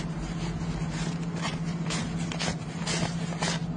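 Paper banknotes rustling and crackling as a stack of bills is fanned and flicked through by hand, with about seven short crisp rustles at irregular spacing. A steady low hum runs underneath.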